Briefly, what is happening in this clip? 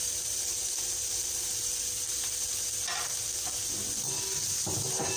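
Chopped onions and green chillies sizzling in hot oil in a kadai, being sautéed. A couple of sharp metal clinks come first.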